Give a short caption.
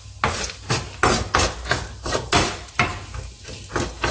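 Wooden spatula stirring sliced garlic sautéing in oil in a nonstick frying pan: irregular scraping strokes against the pan over a sizzle.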